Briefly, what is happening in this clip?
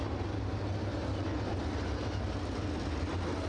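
A field of dirt late model race cars with GM 602 crate V8 engines running around the track in a steady, continuous engine drone.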